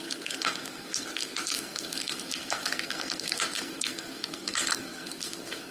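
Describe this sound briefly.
Spatula scraping and tapping against a stainless steel bowl while mixing soft cream cheese batter with egg. The sound is a stream of short, irregular clicks and scrapes.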